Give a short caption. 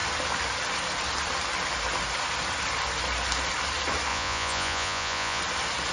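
Diced sweet potatoes simmering in a little water in a non-stick wok, a steady sizzle.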